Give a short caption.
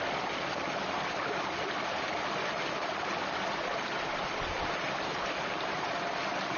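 A small, shallow stream flowing steadily over stones and spilling between boulders, a continuous even rush of water.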